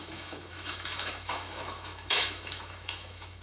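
Rustling and crinkling of packing material as plants are lifted out of a cardboard shipping box, with scattered small clicks and one sharp snap about three-quarters of the way through.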